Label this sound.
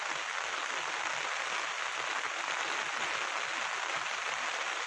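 rain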